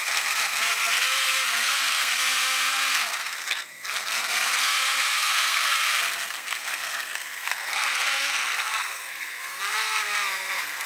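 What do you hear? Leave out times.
Cordless rotary tool with a small wire-brush bit scrubbing grime off a vintage Honda mini engine case: a steady motor whine that wavers in pitch as the brush is pressed into the metal, over a harsh scrubbing hiss.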